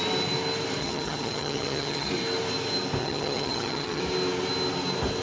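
Upright vacuum cleaner running loudly and steadily, its motor giving a constant high whine over the rush of air. A few faint low bumps come through underneath.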